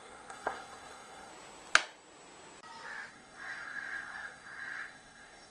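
A sharp click about one and a half seconds in, then crows cawing in several short bouts of harsh calls.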